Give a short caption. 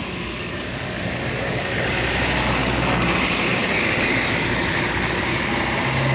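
Road traffic going by.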